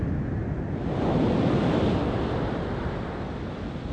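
A soft, rushing noise that swells about a second in and eases off toward the end.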